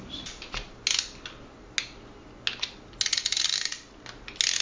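Hand ratchet clicking in short bursts, with sharp metal clinks between, as threaded pivot pins are run into an aluminium cylinder head.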